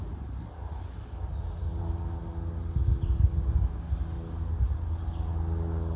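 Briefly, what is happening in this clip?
Outdoor ambience.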